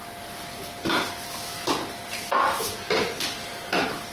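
Shoes being set down and knocked on the shop floor: about six short, hard knocks at uneven spacing, each with a brief ring, over a faint steady hum.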